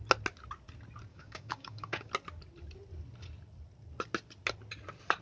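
Metal spoon beating an egg with chopped onion in a small stainless steel bowl: faint, irregular clicks of the spoon against the bowl that stop shortly before the end.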